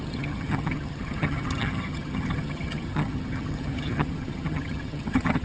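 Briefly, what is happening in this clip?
Kayak paddle dipping and splashing in the water with irregular small splashes and drips, over a steady low rumble of wind and water on the camera.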